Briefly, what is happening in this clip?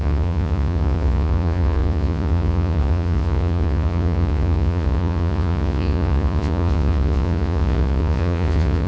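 Steady low rumble of Underground station escalators running, with the hiss of the station concourse.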